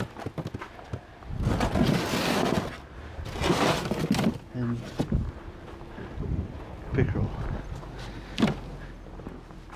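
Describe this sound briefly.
Plastic fish tubs being handled.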